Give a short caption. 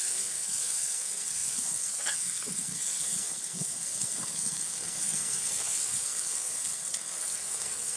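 Tomato sauce sizzling in a frying pan over a campfire, a steady hiss throughout.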